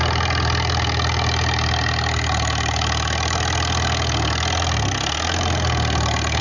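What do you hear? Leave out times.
Four-cylinder water-cooled Waukesha FC engine of a Clark CA-1 airborne bulldozer running steadily as the small crawler dozer is driven, its note dipping briefly a few times.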